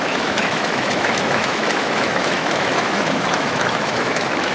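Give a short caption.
Audience applauding.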